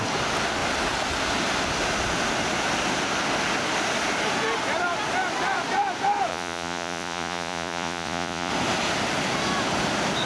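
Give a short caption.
Waves breaking and washing on a surf beach, a steady rush, with wind buffeting the microphone.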